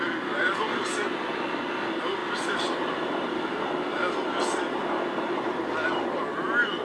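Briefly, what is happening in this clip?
A man talking outdoors into a phone, his words largely drowned by steady wind noise on the phone's microphone.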